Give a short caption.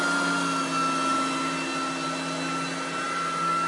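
Riccar Supralite Sand Trap upright vacuum running on carpet: a steady motor hum with a high whine over the brush-roll and airflow noise, the level rising and falling a little as it is pushed.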